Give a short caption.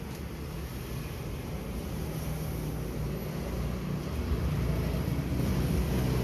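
Pickup truck's engine running.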